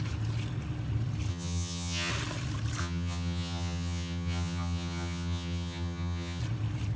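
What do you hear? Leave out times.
Tap water running into a kitchen sink as sliced snail meat is rinsed by hand in a plastic bowl and colander.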